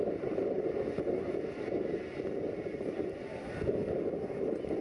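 Shockwave jet truck's three jet engines running with afterburners lit, heard from a distance as a steady rushing noise, with a sharp pop about four seconds in as a fireball goes off.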